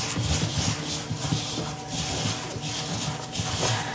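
Gloved hands mixing a dry barbecue rub of granulated sugar, paprika and ground spices in a bowl: a repeated gritty swishing, about two strokes a second.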